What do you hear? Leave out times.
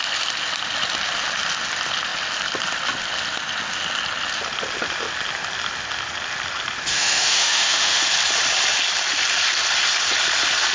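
Hot sauce sizzling in a steel wok.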